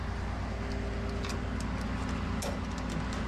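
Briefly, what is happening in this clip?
Kenworth T270 rollback tow truck's diesel engine idling steadily.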